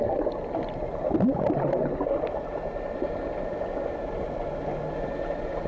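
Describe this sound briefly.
Underwater bubbling and gurgling from a swimmer's breath bubbles, muffled with the highs cut off as heard through an action camera's waterproof housing.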